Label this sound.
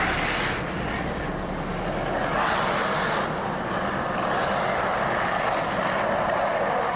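skateboard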